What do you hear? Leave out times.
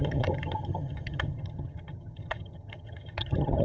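Scuba diver's exhaled bubbles gurgling out of the regulator underwater, two breaths.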